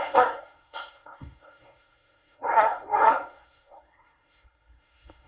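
Kittens crying out during play: a cry just under half a second in, a short one after it, then two louder cries back to back about two and a half seconds in.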